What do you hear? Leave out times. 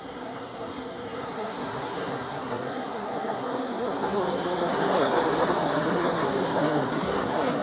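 Pacific Ocean surf breaking and washing up onto the beach.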